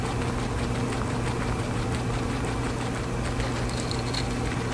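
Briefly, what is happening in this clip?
Eastern cottontail rabbit chewing rolled oats: faint, soft crunching and ticks over a steady low mechanical hum.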